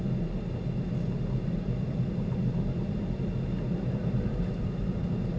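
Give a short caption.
Boeing 737-800 cabin noise on approach: its CFM56 turbofan engines and the airflow make a steady low rumble heard from inside the passenger cabin.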